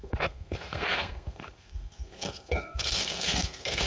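A metal hand tool scraping and crunching through gritty soil and dry pine needles while digging, with a couple of sharp clicks. The scraping gets louder and denser in the last second.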